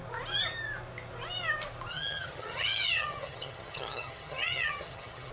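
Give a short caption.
Young kittens meowing repeatedly.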